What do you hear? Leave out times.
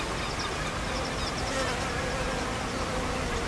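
Large leafcutter bees (Megachile willughbiella) buzzing in flight around their nest block, a hum that wavers in pitch and swells as a bee passes close.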